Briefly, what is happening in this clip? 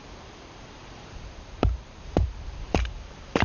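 A wooden mallet striking the back of a hatchet set in a log round, driving the blade in to split the wood.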